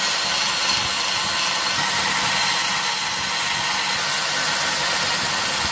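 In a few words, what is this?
belt grinder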